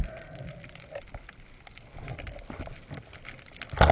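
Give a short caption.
Underwater sound picked up by an action camera in its waterproof housing: a constant crackle of short clicks with scattered louder knocks and taps.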